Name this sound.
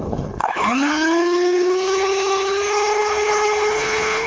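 ducted fan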